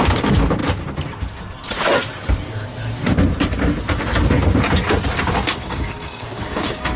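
Irregular knocks, thuds and clatter on a fibreglass boat deck, with a brief hiss about two seconds in.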